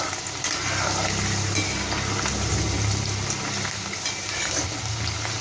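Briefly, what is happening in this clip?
Chana dal deep-frying in hot oil in a metal kadhai, a steady sizzle as it is stirred with a perforated metal skimmer.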